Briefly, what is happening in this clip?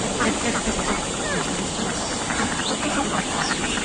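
A flock of domestic ducks quacking, many short calls overlapping throughout.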